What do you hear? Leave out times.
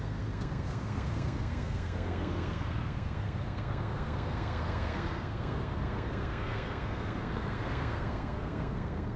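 Motor scooter traffic heard from a moving vehicle in the flow.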